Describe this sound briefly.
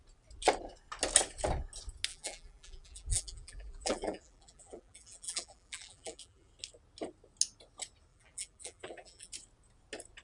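Metal tongs clicking against a wire grill rack as pieces of food are turned over a charcoal fire: scattered sharp clicks, some in quick clusters.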